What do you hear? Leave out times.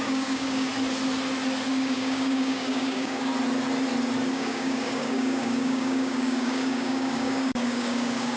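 Electric countertop juice blender running steadily with a loud, even motor hum.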